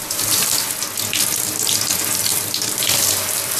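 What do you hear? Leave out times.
Shower water running and splashing as a person washes under the spray.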